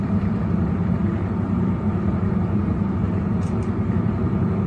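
A steady low hum of room background noise, with one faint click about three-quarters of the way through.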